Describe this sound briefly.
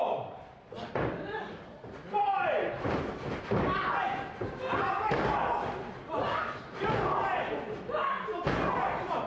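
Women's wrestling match: thuds and slams of bodies hitting the ring and canvas, mixed with loud shouts and yells, several of them falling sharply in pitch, echoing in a large hall.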